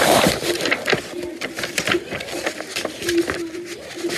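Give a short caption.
Scattered clicks and rustles of handling as the phone and the DVD's paper booklet or case are moved about. Under them runs a low hum that keeps breaking off and coming back.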